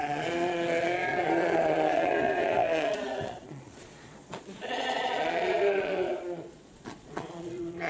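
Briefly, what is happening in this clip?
A flock of sheep bleating over and over, many short calls overlapping, with a few brief lulls.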